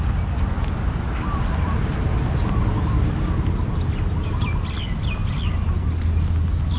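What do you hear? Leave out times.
Park ambience: small birds chirping in short scattered calls over a steady low rumble, with faint voices of passers-by.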